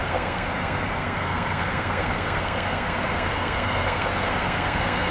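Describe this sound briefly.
Steady low engine hum of a passing ship heard across the harbour water, with wind rumbling on the microphone.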